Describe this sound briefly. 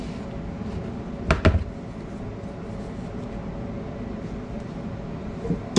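Hands mixing and squeezing shaggy bread dough in a plastic bowl, with scattered knocks and taps of the bowl against the counter.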